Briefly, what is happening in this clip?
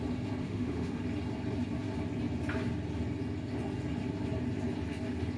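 Beko WTK104121W front-loading washing machine on its deep rinse, the drum turning the load through the water with steady sloshing and the motor running.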